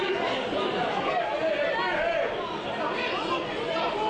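Several people talking over one another at the ground: players' and spectators' voices mixing into chatter.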